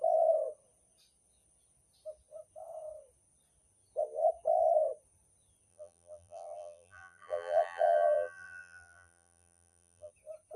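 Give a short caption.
Spotted dove cooing.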